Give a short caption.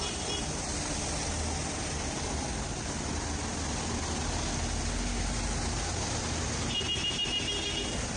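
Road traffic driving through a flooded street: engines running and water splashing and hissing under the tyres.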